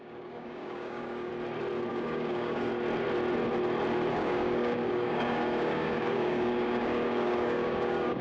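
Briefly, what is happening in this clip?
Outboard motor of a small open boat running steadily under way at speed, with a steady rush of wind and water noise.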